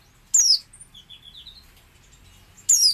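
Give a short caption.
White-eye (pleci) giving its double call.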